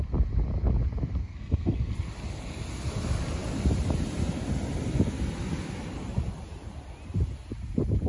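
Wind buffeting the phone's microphone in gusts over waves breaking and washing up a stony beach. The surf's hiss swells through the middle of the clip, and the wind eases briefly near the end.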